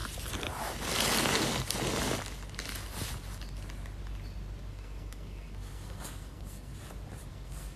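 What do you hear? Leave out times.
Phone microphone handling noise.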